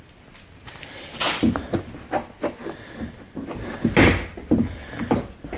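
Hard plastic grass-catcher bin of a Troy-Bilt double bagger being handled: scattered knocks and clicks, the loudest a little past the middle.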